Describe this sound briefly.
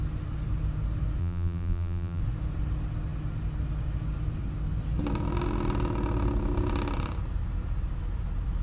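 Police water cannon truck with its engine running in a steady low rumble.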